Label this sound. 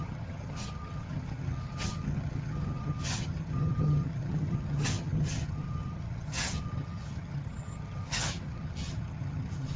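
truck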